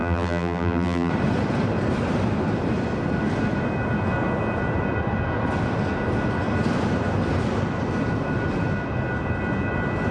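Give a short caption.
Double-stack intermodal freight train rolling past, its container well cars rumbling and clacking over the rails, with a steady high whine held over the noise.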